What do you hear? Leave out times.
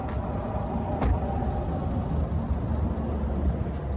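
Steady low rumble of road traffic from a nearby highway.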